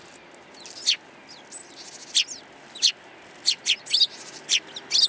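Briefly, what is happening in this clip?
Eurasian tree sparrows giving short, sharp chirps in quick clusters while feeding from a hand.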